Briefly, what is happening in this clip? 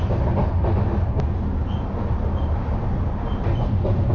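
Passenger train running along the line.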